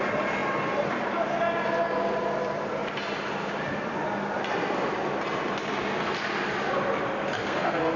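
Ice rink spectators chattering during a youth hockey game, with scattered sharp knocks of sticks and puck on the ice and a steady low hum in the arena.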